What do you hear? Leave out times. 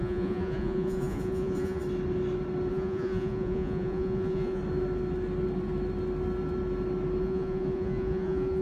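Metro train running through a tunnel, heard from inside the car.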